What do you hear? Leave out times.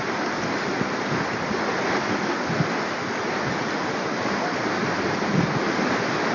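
Steady rush of flowing water.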